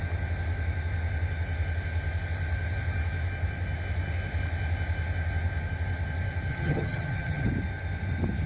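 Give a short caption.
Diesel freight locomotives, a GE ES44AC and ET44AC, running with a steady low rumble while shoving a string of autorack cars slowly through the yard.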